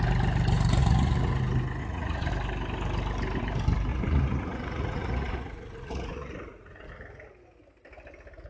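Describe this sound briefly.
Mahindra B-275 DI tractor's three-cylinder diesel engine running steadily under load as it works the ploughed field.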